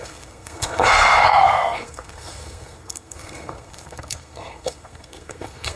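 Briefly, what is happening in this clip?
Close-up eating sounds.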